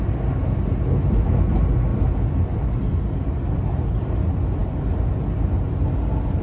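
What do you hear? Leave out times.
Steady low drone of a semi truck cruising on the highway, engine and tyre noise heard from inside the cab.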